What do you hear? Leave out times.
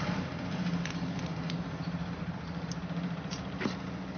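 A steady low mechanical hum, like a motor running.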